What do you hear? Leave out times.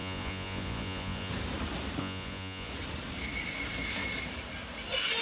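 Container freight train of intermodal flat wagons rolling slowly past, first with a low rumble and occasional clicks over the rail joints.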